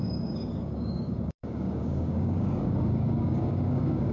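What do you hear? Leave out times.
Interior sound of a KiHa 40 diesel railcar under way: a steady low rumble of wheels and engine.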